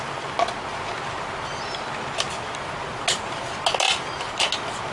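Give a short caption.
Thin 3 mm laser-cut MDF model parts clicking and knocking against each other and the work mat as they are handled: a few scattered sharp taps.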